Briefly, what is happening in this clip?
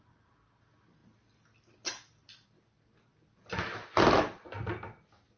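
Close-up eating sounds of fufu and okra soup eaten by hand: a few small clicks and a sharp smack.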